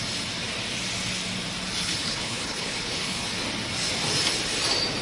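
Plastic injection molding machine running: a steady mechanical drone with a low hum underneath.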